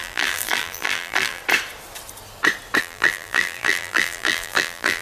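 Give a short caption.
Knife being batoned with a green wooden stick.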